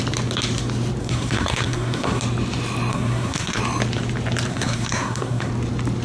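Plastic pouch crinkling in the hands as it is gripped in the teeth and tugged at to tear it open, with scattered faint crackles over a faint steady hum.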